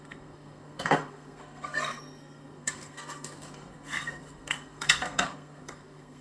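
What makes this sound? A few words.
utensils on glass dish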